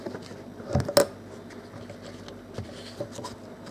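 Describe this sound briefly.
Vintage Frister & Rossmann sewing machine stitching through fabric after being stripped and cleaned: a quiet stretch with a few light clicks.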